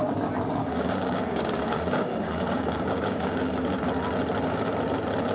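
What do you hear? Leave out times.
Racing boat engine running steadily at idle through open exhaust pipes.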